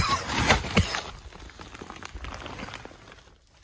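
Scuffing and rustling of a person crawling over a crawl-space floor, with a few louder scrapes in the first second before it fades away.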